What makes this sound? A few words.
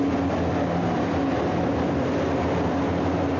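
race truck engine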